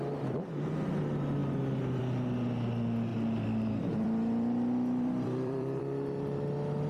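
Honda CBR1000RR's inline-four engine running under way, heard from the rider's position with wind rushing over the microphone. Its pitch sags slowly, dips about three and a half seconds in, then rises again.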